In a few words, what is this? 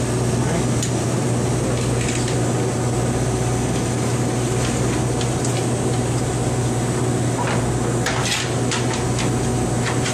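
tongs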